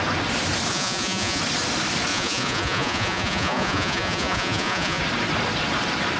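Steady sizzling of chicken frying in hot oil, with a few light clinks of a spoon against a metal saucepan.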